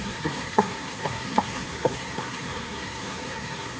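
Thick tomato sauce stirred with a wooden spoon in a steel pot: about seven soft, wet plops over the first two seconds or so, then only a faint steady hiss. The sauce is reduced and cooked down.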